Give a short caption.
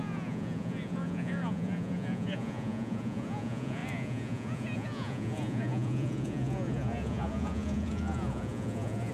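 A big truck engine running at low revs, its pitch shifting now and then.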